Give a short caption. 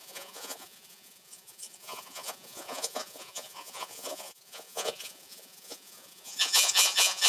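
Cordless electric screwdriver working a motorcycle battery terminal bolt.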